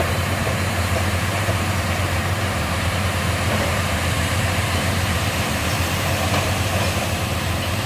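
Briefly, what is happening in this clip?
Demolition excavators' diesel engines running steadily under load.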